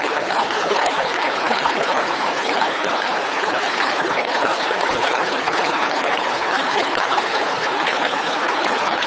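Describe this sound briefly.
Small snowmelt mountain stream running over rocks, heard close up: a steady, even rush of water.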